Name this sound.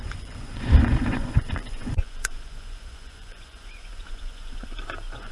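kayak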